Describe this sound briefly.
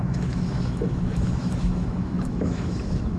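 A boat motor humming steadily at a low, even pitch, with a few faint ticks over it.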